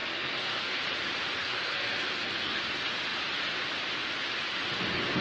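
Steady hiss of heavy rain in a thunderstorm. A louder low rumble starts near the end.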